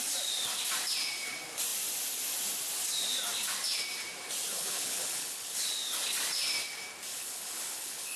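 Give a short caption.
Automatic bag-making machine running through its cycle.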